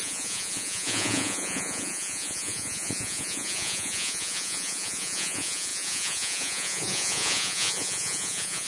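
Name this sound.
pressure washer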